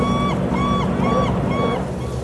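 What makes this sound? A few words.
bird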